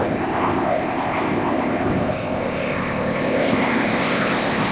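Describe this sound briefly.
Dassault Rafale fighter's twin jet engines running as it flies low overhead on its landing approach.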